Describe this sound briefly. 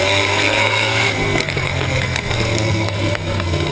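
Racing kart's small engine running hard, heard from the driver's seat.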